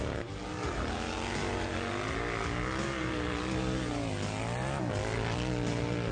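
Go-kart engine running hard and revving up and down repeatedly, its pitch rising and falling every second or so.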